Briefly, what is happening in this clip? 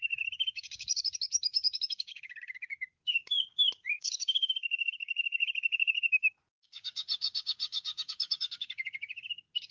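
Cucak ijo (greater green leafbird) singing loudly.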